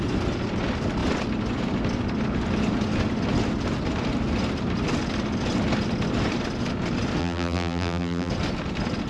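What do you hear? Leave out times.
Motorhome on the move, heard from inside the cab: a steady rumble of engine and road noise with occasional light rattles.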